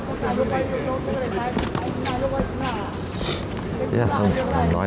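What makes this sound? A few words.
punches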